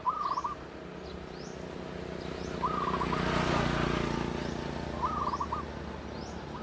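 Zebra doves cooing: short rippling, stuttered phrases repeated every two seconds or so, with fainter high chirps of small birds between them. A broad rush of noise swells up and fades away around the middle.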